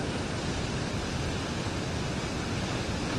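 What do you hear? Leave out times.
A tall waterfall plunging into its pool: a steady, unbroken rush of falling water.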